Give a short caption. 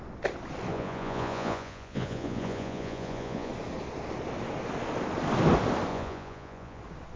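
Sea surf on a sandy beach.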